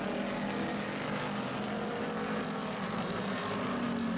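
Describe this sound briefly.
A pack of pickup race trucks' engines running at race speed around the oval.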